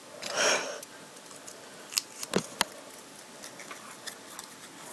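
Small plastic parts of a Lego-style minifigure being handled and snapped back together: a soft rub in the first second, then a few sharp clicks between two and three seconds in, and faint ticks after.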